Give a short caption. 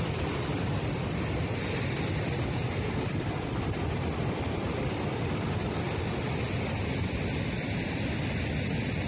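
Heavy Atlantic surf breaking over a rocky shore: a steady noise of churning white water, with wind buffeting the microphone.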